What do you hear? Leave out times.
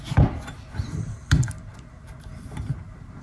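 A dust cap being pushed onto a car power socket mounted in a chrome metal console housing.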